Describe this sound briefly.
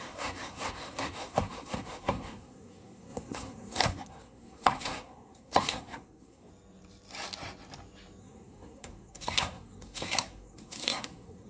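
Chef's knife cutting onion and green bell pepper on a wooden cutting board.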